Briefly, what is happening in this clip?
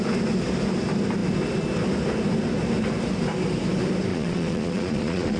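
Drum-type chicken plucker running with birds inside: its motor spins the rubber-fingered plate and the carcasses tumble against the steel drum, making a loud, steady mechanical din.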